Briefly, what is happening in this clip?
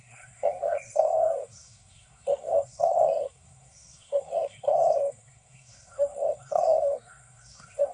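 Spotted dove cooing.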